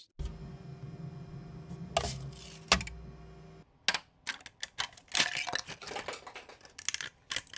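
A Bambu Lab P1S 3D printer runs with a steady hum of several held tones, with two sharp clicks near the middle. Then, from about four seconds in, printed plastic support fins and brim are snapped and peeled off a freshly printed tray, giving a quick run of sharp cracks and snaps.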